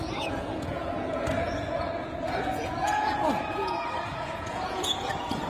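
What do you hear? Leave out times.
A basketball being dribbled and bouncing on a gym floor during a game, mixed with players' and onlookers' voices in a large gym.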